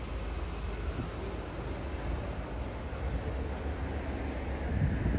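Wind rumbling on the microphone over a steady outdoor hum of parking-lot traffic, growing louder about five seconds in.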